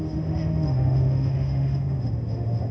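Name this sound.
engine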